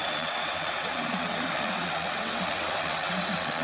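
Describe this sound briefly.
The two Turbomeca Astazou turboprop engines of an FMA IA-58 Pucará running on the ground with propellers turning after start-up: a steady loud roar with a high turbine whine that climbs slowly in pitch, over a low hum that wavers.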